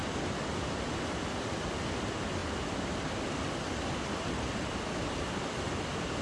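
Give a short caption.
Mountain stream water rushing steadily.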